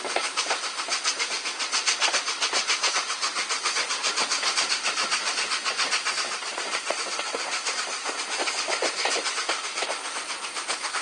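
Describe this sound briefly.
Steam train on the move, heard from an open carriage window behind LNER A3 Pacific 60103 Flying Scotsman: a steady rush of running and wind noise with a rapid, regular beat of exhaust and wheels over the rails.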